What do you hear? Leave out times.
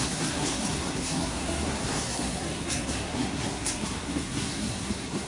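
Autorack freight cars rolling slowly past close by: a steady heavy rumble of steel wheels on rail, with frequent clicks and clanks as the wheels cross rail joints.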